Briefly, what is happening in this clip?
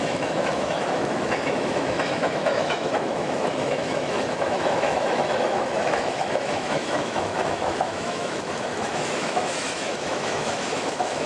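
Freight cars rolling past close by: a steady loud rumble of steel wheels on the rails.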